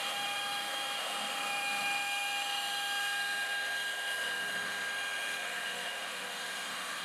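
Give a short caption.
John Deere 8650 four-wheel-drive tractor's 10.1-litre diesel engine running steadily under load as it pulls a no-till drill, with a steady whine over the engine note.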